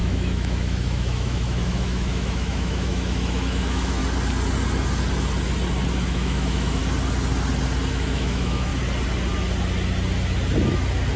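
Semi-truck diesel engine running steadily as the tractor-trailer rolls slowly, driven to build air pressure because the trailer's sliding tandem axles would not release.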